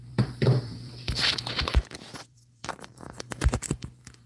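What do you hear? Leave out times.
Kitchen handling noises: scattered clicks, knocks and rustling from items being moved about on a counter, over a steady low hum.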